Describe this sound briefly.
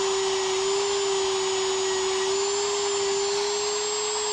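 Dremel rotary tool running at high speed with a steady whine that wavers slightly under load, its abrasive buffing wheel scrubbing rust off steel pliers.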